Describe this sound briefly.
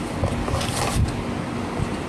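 Foam darts being pushed one at a time into a clear plastic Nerf-style clip magazine: small plastic clicks and scrapes at uneven intervals. A faint steady hum runs underneath.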